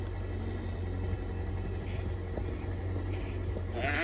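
Steady low rumble throughout; near the end a calf starts bawling, a loud, wavering call.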